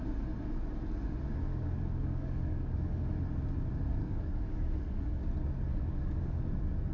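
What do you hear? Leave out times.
Car driving at a steady road speed, heard from inside the cabin: a continuous low rumble of tyres and engine with a faint hum that comes and goes.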